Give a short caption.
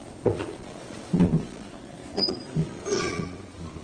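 Elevator car's door mechanism clunking and clicking several times.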